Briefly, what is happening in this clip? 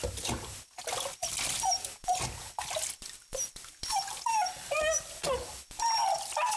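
Wolf-dog hybrid whining in the bath.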